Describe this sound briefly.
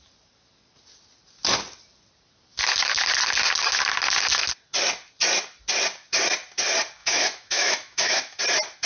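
Masking paper and tape being torn and peeled off freshly spray-painted sheet-metal stove parts, in scattered bursts of tearing and crinkling.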